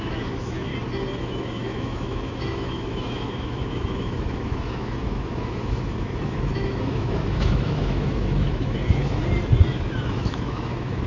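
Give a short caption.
Steady low background hum.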